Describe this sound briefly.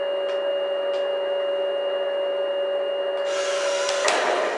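Simulated tank engine running at idle, played through the speaker of a Heng Long M41 model tank's TK 6.0 sound board.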